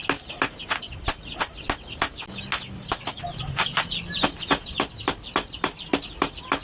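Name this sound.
hammer on anvil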